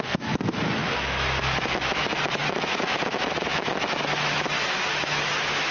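Fireworks display: a few loud bursts about half a second in, then dense continuous crackling as a barrage of gold crackling stars bursts and rains down.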